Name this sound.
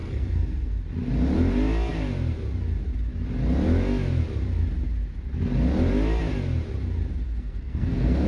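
motorcycle exhaust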